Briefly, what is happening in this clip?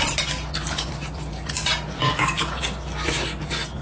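Dishes and eating utensils clinking and knocking on a dining table during a meal, in scattered small clicks.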